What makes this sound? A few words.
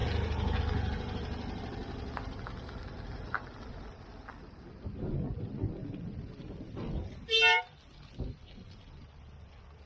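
car horn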